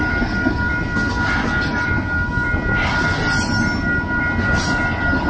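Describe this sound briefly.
Double-stack intermodal container well cars rolling past: a steady rumble of wheels on rail with irregular clanks and clatter, and a steady high whine over it.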